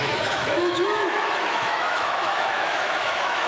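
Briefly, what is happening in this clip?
Game sound from a basketball arena: a basketball bouncing on the hardwood court under the steady hubbub of the crowd's voices.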